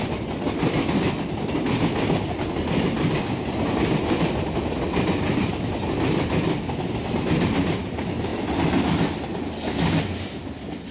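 HO scale model freight cars rolling past on the track: a steady rolling rumble with many small clicks from the wheels, fading over the last couple of seconds as the last cars go by.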